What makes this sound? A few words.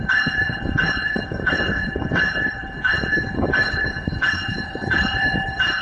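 train bell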